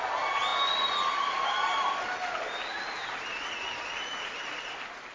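A crowd applauding, swelling in at once and fading out near the end.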